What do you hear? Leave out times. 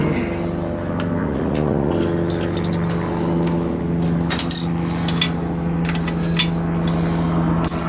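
A wrench and hand tools clink against metal on the motorcycle a handful of times, in scattered sharp knocks. Under them run a steady hum that shifts pitch now and then and a continuous cricket trill.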